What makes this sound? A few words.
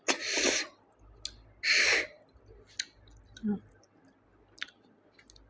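slurping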